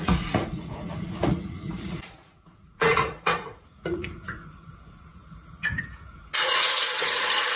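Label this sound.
frying food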